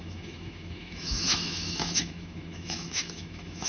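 Pokémon trading cards sliding against one another as they are flipped through by hand: a few soft, brief swishes.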